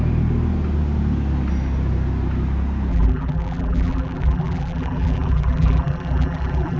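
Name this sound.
vehicle engine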